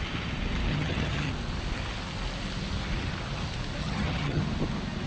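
Typhoon wind buffeting the microphone in a loud, uneven rumble, over a steady hiss of heavy rain.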